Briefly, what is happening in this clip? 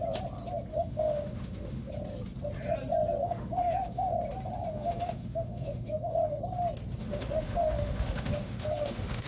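Spotted doves cooing over and over, several birds calling at once so that the short coos overlap almost without a break.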